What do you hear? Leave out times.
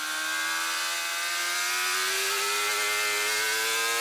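Suzuki GSX-R 750 inline-four engine pulling hard through the gears.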